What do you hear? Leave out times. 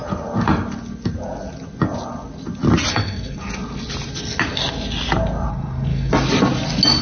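Hand-tool work on the rusty engine of a 1970 Honda PAL moped: scattered metal clicks and knocks.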